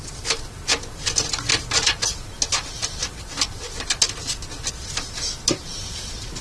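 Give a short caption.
Irregular small plastic clicks and ticks as the round cover of a 3D printer's HEPA air-filter housing is turned and pressed home to secure it.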